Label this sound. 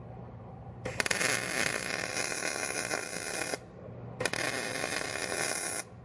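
welder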